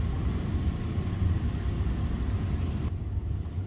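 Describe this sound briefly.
Jacuzzi jets running: a steady churning of bubbling water over a low pump rumble.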